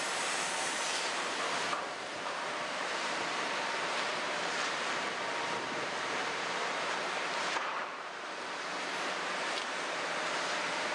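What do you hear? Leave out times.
Kobelco 350 excavator's Hino six-cylinder diesel and hydraulics working under load as it digs and swings to load a truck: a steady, loud machine noise that eases off briefly a few times.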